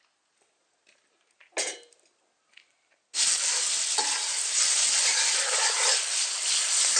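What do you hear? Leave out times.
Goose meat frying in hot fat in a pan over a wood fire.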